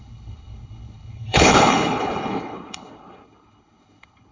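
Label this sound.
rifle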